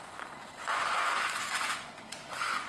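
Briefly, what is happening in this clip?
Paper rustling as a folded paper signature is handled and opened and a needle and thread are passed through its sewing hole during hand bookbinding.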